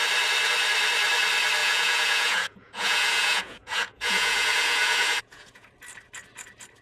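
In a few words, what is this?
cordless drill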